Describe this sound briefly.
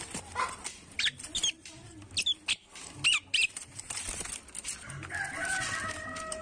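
Javan myna (jalak kebo) calling: a varied string of whistles and harsh notes.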